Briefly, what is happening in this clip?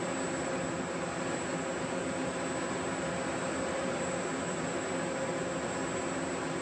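Caterpillar C27 V12 diesel engine of a 750 kVA generator set running at a steady speed: a loud, even drone with a steady hum in it.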